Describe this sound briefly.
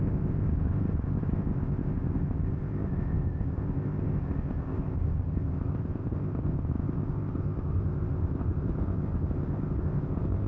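Motorcycle engine running steadily at a cruise of about 65 km/h, with wind and road noise over the microphone.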